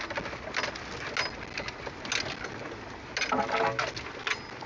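Irregular knocks and rattles inside the cab of a Nissan Pathfinder as it rolls over a rough snowy track, with a brief pitched creak about three and a half seconds in.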